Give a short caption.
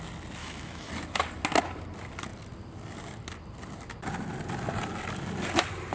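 Skateboard wheels rolling on asphalt, broken by sharp cracks of the tail popping and the board slapping down on landings during flatground tricks.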